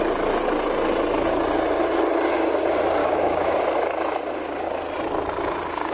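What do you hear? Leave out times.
Single-rotor helicopter flying low and hovering close by.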